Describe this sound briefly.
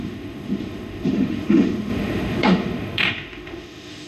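Snooker balls clicking on a match table: the cue tip striking the cue ball, ball-on-ball contacts and balls knocking against cushions and into pockets. These are sharp single clicks.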